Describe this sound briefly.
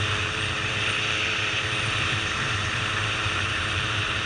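Gyroplane engine and propeller droning steadily in flight, heard from the open cockpit with wind rushing over the microphone.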